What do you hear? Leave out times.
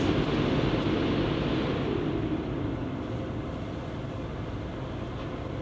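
Automatic car wash going over a car, heard from inside the cabin through the moonroof glass.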